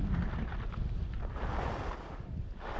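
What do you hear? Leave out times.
Wind buffeting the microphone over a low rumble, with skis scraping across packed, chopped-up snow in a series of surges, one per turn.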